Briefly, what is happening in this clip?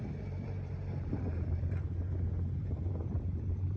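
Old Land Rover Discovery's engine working under load as it tows a stuck Mitsubishi Shogun through deep floodwater on a tow rope: a steady low engine note.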